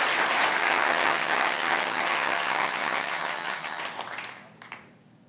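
Large audience applauding, then dying away about four and a half seconds in, with a couple of last scattered claps.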